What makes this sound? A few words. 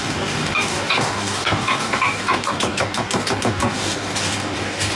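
knife chopping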